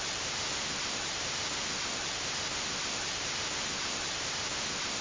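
Steady static hiss, like an untuned TV, with a thin high whine held on one pitch above it.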